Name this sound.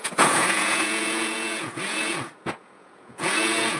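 mixer grinder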